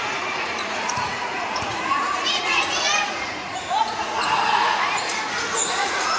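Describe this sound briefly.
A basketball bouncing on a gym court during live play, amid the shouts and chatter of players and spectators.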